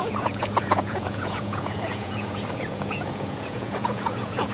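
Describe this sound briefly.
A flock of eleven-week-old chickens clucking and peeping in many short, overlapping calls, with a steady low hum underneath.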